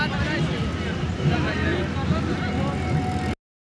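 Engine rumble and wind noise of an open vehicle in motion, with people's voices mixed in. The sound cuts off abruptly about three and a half seconds in.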